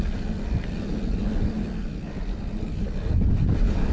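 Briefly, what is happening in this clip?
Giant Trance mountain bike rolling fast down steep dirt singletrack: a steady low rumble of tyres and frame over the rough ground.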